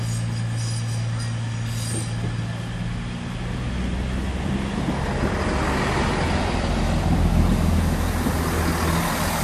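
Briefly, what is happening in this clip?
Class 220 Voyager diesel multiple unit's underfloor diesel engines running at the platform with a steady low hum.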